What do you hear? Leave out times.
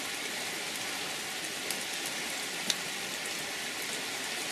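Steady rain falling on a river and the surrounding leaves, an even hiss with faint scattered drop ticks.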